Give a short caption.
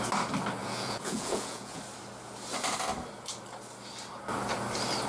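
Chopsticks clicking and scraping against a plate of food, with close-up chewing sounds of someone eating.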